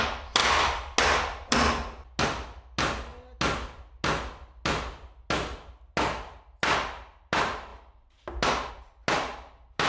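A hand tool striking over and over at an even pace, about three blows every two seconds, each blow dying away quickly.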